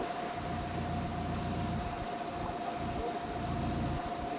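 Wind buffeting the microphone in uneven low gusts over a steady rushing noise, aboard a boat under way, with a thin steady high whine running throughout.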